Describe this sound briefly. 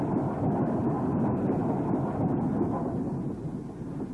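Steam locomotive working on the railway.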